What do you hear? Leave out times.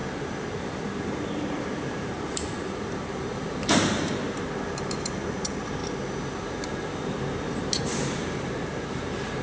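Small metal clicks and taps as a metal tool and hands work on an aluminium rotary chuck attachment.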